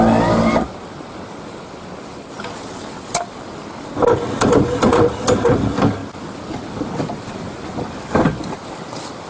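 Electric motor of an Enduro caravan mover whining with a rising pitch as it drives the trailer wheel up onto a levelling ramp, cutting off about a second in. Later, a quick run of sharp clicks and knocks about four to six seconds in, and one more knock near the end.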